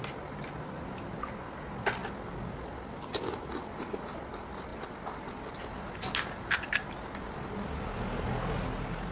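Crisp pani puri shells crunching in faint, scattered crackles, with a quick run of three sharper cracks about six to seven seconds in.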